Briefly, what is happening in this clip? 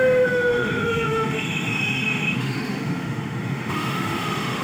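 Siren wailing over steady street noise.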